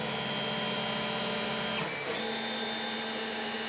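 Stock Creality CR-10 3D printer printing: its undamped stepper motors whine in steady tones that jump to new pitches about two seconds in as the print head changes moves, over the constant whirr of its cooling fans, including the loud hotend fan.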